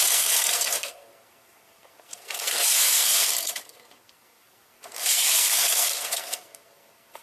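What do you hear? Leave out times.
Lace carriage of a Brother KH970 knitting machine pushed back and forth along the metal needle bed, transferring stitches for a lace pattern.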